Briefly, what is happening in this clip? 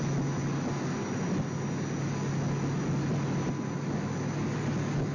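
Twin MTU diesel engines driving Hamilton waterjets at high speed: a loud, steady low drone over the rush of the churning wake.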